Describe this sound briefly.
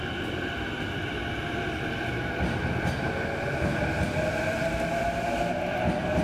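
Chuo Line E233-series electric train pulling out of the station: its traction motors give a steady whine with a tone that rises in pitch as the train gathers speed, over the rumble of the wheels on the track.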